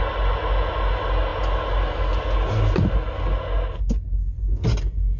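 CB radio static hissing from the speaker, cut off sharply about three and a half seconds in, with a few sharp clicks and knocks around and after the cutoff. A steady low rumble of the truck's engine comes through the cab underneath.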